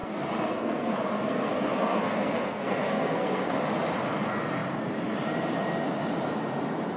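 Steady road traffic noise, with a bus driving across a road bridge. It builds over the first second and cuts off abruptly near the end.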